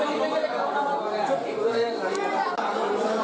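Indistinct chatter of many people talking over one another in a crowded room, with a momentary gap about two and a half seconds in.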